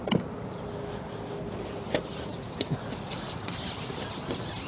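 Rustling, rubbing noise that starts about two seconds in and carries on, with a few light clicks.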